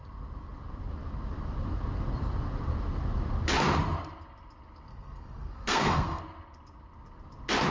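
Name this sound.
pistol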